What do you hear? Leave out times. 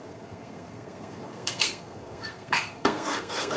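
Metal spoons clinking against a bowl and a large aluminium pot.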